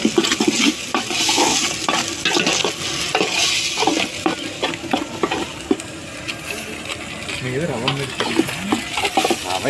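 Steel ladle scraping and clinking against an aluminium pot as a mixture with curry leaves is stirred, with frying sizzling steadily underneath.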